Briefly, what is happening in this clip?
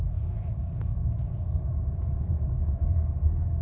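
2015 Hyundai Santa Fe engine, heard from inside the cabin, revved in Park.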